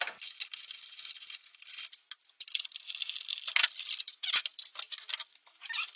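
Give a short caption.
Socket ratchet clicking in quick runs as 10 mm bolts are backed out of a small engine's starter cover.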